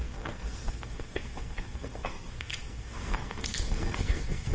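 Close-miked mouth sounds of chewing raw seasoned beef (yukhoe): irregular wet clicks and smacks, with louder clicks and rustles near the end.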